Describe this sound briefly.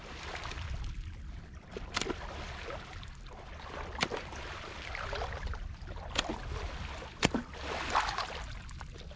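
Lake water splashing and sloshing in repeated swishes.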